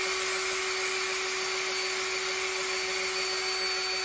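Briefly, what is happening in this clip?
Cordless drill spinning the crankshaft of a 3D-printed PLA V8 engine model at high speed, a whine that changes pitch with the drill's speed.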